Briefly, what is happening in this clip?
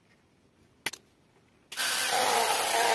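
Handheld mini rotary tool with a burr bit grinding through PVC sheet.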